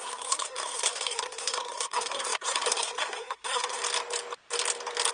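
Fast typing on a computer keyboard: a dense, continuous run of keystrokes with a faint steady tone under it, broken by several abrupt cuts.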